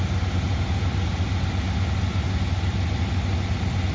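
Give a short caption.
GEK-class diesel-electric locomotive No. 4029 idling at a standstill: a steady, loud low engine rumble.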